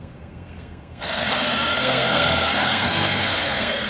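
Corded electric drill starts about a second in and runs at speed into a pine board, with a steady motor whine; near the end the whine falls in pitch and fades as the drill slows.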